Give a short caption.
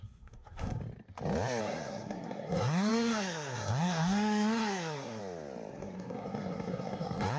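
Two-stroke top-handle chainsaw run in repeated bursts of full throttle, about a dozen in all, each rising fast to full speed and dropping back toward idle.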